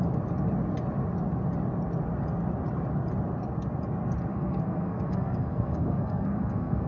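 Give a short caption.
Steady road noise inside a moving car: a low rumble of tyres and engine at speed, easing slightly as it goes.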